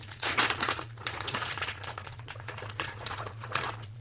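Thin plastic lure bag crinkling and crackling in irregular bursts as it is opened and handled and the soft-plastic baits are pulled out, with a steady low hum underneath.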